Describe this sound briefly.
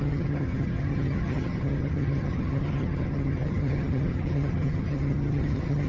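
Steady road and engine noise heard inside a car's cabin while it cruises at constant speed, a low rumble from tyres and engine with no distinct events.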